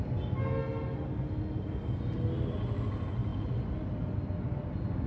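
A steady low vehicle engine rumble with a horn sounding briefly about half a second in, and fainter horn tones around the middle.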